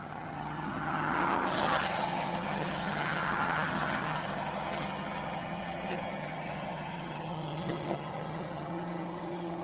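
Rollback tow truck's engine running steadily, powering the hydraulics as the winch and slide-deck control levers are worked. Two louder rushing swells come in the first half, and a few small clicks come near the end.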